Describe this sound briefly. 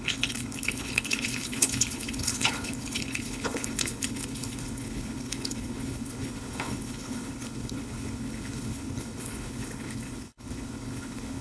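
Cumin and mustard seeds sizzling in hot oil in a frying pan.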